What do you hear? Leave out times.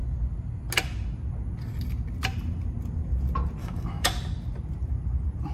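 Metal clicks and clinks from hands working the hydraulic lift control valve and its linkage on a Ford 7600 tractor.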